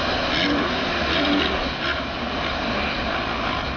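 Motocross motorcycles racing, their engines revving up and down in pitch as they accelerate.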